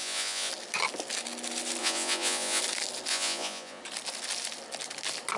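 Plastic bubble wrap crinkling as it is handled and cut open with scissors, a string of small irregular crackles and clicks.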